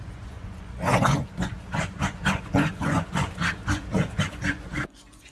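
Corgi vocalising in a rapid string of short throaty sounds, about four a second, starting about half a second in and breaking off suddenly near the end.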